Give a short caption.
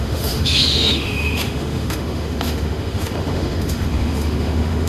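Close-up chewing and mouth sounds of a person eating rice and fish curry by hand, with scattered soft clicks, lip smacks and fingers working rice on a metal plate, over a steady low hum.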